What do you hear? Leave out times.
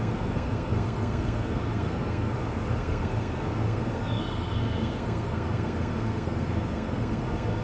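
A KiHa E130 diesel railcar standing at a station platform, its engine idling with a steady rumble and hum.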